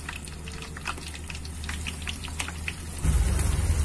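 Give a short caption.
Breaded tilapia pieces frying in hot oil in a pan over a wood fire, crackling and popping.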